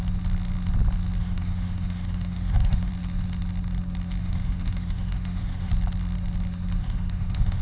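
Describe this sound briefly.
Car driving at highway speed: a steady, loud low drone of engine and tyre noise with a constant hum, broken by scattered short knocks.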